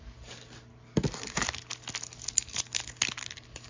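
A foil sticker-pack wrapper crinkling and crackling as it is handled and torn open by hand. It is quiet at first, then a dense run of sharp crackles starts about a second in.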